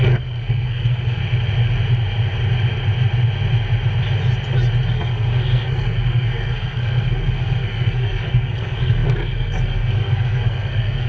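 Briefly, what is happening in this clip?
Steady car cabin noise at freeway speed: a low rumble of engine and road with tyre noise on wet pavement.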